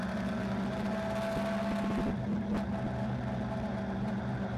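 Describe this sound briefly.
Race car engine heard from the open cockpit at speed on track, its pitch climbing as it accelerates and falling as it slows for corners, several times over.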